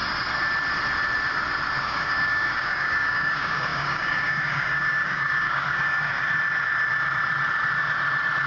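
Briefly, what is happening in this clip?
HO scale model trains running: a steady engine-like drone with a constant high tone over it, while a long train of hopper cars rolls past on the near track.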